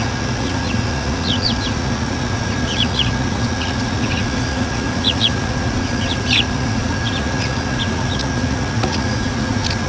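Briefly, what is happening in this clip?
Young chicks peeping: short high cheeps in scattered clusters, many dropping in pitch, over a steady low hum.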